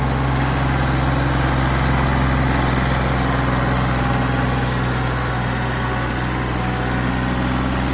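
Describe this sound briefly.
Compact tractor engine running at a steady speed as the tractor works slowly along a dirt berm with its front loader.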